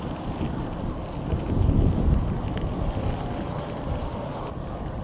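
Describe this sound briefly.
Wind buffeting a handheld camera's microphone while riding a bicycle: a steady, gusty low rumble with a few faint clicks.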